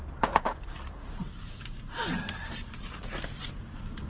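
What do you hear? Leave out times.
A Chevrolet hatchback's doors being opened and shut, with scattered knocks and clunks as things are taken out of the car, and a few brief snatches of voices.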